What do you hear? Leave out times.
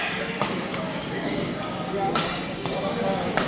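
Badminton doubles rally.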